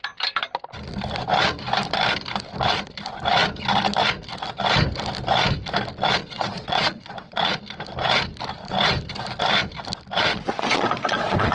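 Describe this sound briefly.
Quartz ore being crushed in a lever-operated Crazy Crusher rock crusher.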